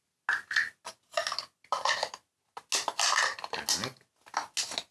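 Router bits and their hard plastic storage cases being handled on a plywood bench top: irregular clicks, taps and rattles that grow busier and louder about halfway through.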